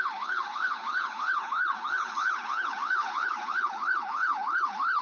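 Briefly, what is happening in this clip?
Ambulance sirens.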